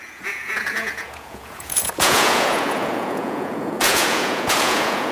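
Duck quacks at first, then four shotgun blasts at ducks, about two seconds in, four seconds in, just after, and near the end, each ringing out with a long echo.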